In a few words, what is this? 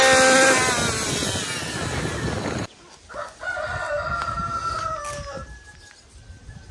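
brushcutter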